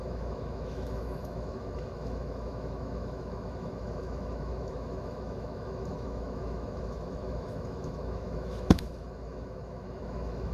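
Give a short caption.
Ballpoint pen writing on paper, with faint scratches and ticks over a steady low background hum.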